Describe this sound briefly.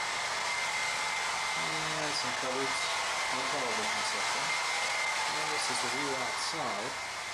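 Room air-conditioning unit running: a steady rush of air with a constant high whine.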